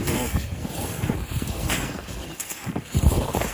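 A man's voice says "Holy" at the start. After that comes uneven crunching of footsteps in snow, with wind buffeting the microphone.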